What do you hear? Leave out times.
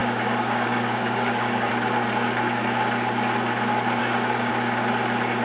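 South Bend lathe running steadily under power feed during a single-point threading pass with a carbide threading insert, its motor and gear train giving an even hum with a faint high whine.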